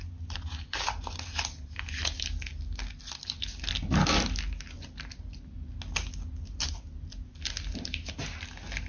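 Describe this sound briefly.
A plastic bag holding slime is crinkled and squeezed by hand, giving irregular sharp crackles and clicks.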